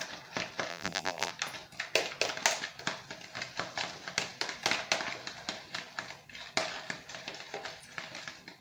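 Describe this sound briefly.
Food being mixed by hand in a plastic measuring jug.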